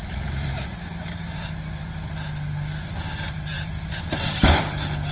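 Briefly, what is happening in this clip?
Willys pickup rock crawler's engine running at low speed as the truck crawls over rocks, its pitch stepping up and down with the throttle.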